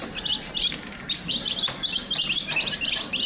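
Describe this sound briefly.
Chicks peeping.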